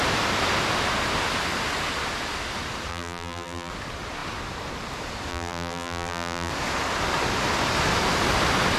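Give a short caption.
East Sea surf.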